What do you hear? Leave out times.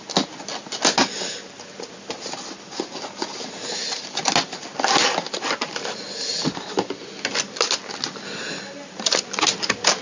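Toy packaging being crinkled and torn open by hand.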